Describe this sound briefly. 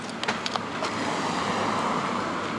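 A car passing along the street.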